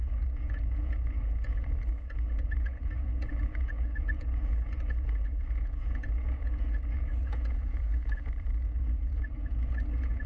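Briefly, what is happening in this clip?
Mountain bike rolling fast over a dirt track: a steady low rumble of wind buffeting the handlebar-mounted camera's microphone, mixed with tyre noise and small rattling ticks from the bike.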